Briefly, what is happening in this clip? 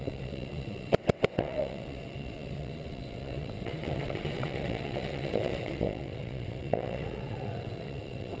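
Paintball marker firing rapid strings of shots.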